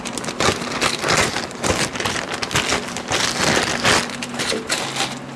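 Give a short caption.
Clear plastic zip-lock bag crinkling and crackling as it is handled and pulled away from a crankshaft, with a few sharper clicks among the rustle.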